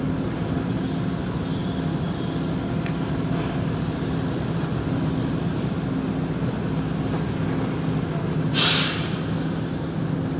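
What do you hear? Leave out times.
Steady low mechanical hum of engine or machinery.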